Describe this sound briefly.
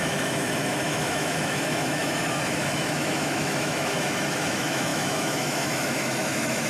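CNC wood router at work: a steady high-speed spindle whine over the continuous hiss of the router bit cutting grooves in a wood panel.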